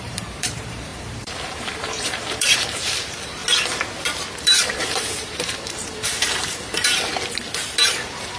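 Lotus root slices sizzling in a hot wok, with many sharp metal clinks and splashes as water is poured in from a metal pot.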